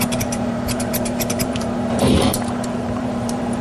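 Thinning shears snipping at a dog's coat: a run of faint, quick snips, several a second, with a brief louder noise a little past the middle.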